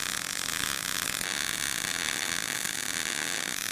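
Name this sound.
welder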